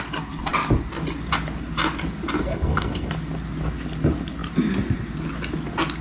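Someone chewing and eating barbecued pork, with irregular small clicks and mouth smacks.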